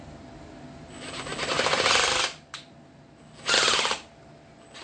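Makita TS131 cordless oil-pulse impact driver run in short trigger pulls: a longer run that builds up from about a second in and lasts a second and a half, then a short burst, then another starting near the end. It has the softer, rapid pulsing of a hydraulic (oil) impulse mechanism rather than the hammering of a mechanical impact driver.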